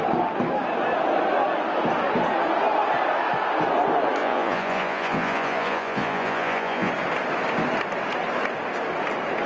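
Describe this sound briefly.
Football stadium crowd: a steady mass of many fans' voices shouting and chanting, with scattered claps.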